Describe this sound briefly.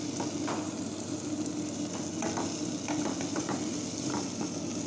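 Chopped tomatoes and onions sizzling in oil in a nonstick frying pan while a wooden spoon stirs them. Frequent light scrapes and taps of the spoon against the pan sound over the steady sizzle.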